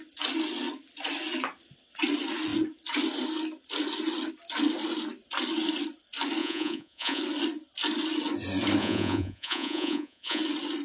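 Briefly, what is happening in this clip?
Hand milking of a cow into a steel pail.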